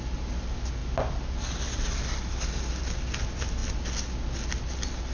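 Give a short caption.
Small handling sounds while glue is applied to a bucktail clump at a fly-tying vise: a light click.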